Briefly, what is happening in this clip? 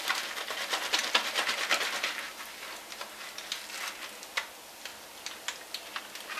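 Tap water running into a bathroom sink in several spells, with wet hands rubbing and rinsing under the stream; the water noise drops back between spells.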